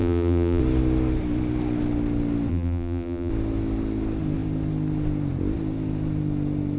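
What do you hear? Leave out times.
Motorcycle engine pulling hard on the road, its note rising and falling with the revs over a rush of wind.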